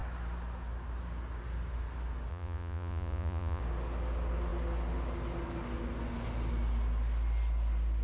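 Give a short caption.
A steady low rumble of road traffic.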